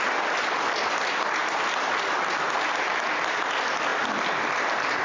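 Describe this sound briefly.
Audience applauding in a hall: sustained, steady clapping from a room full of people.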